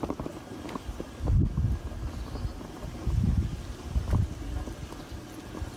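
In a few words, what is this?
thumps and birds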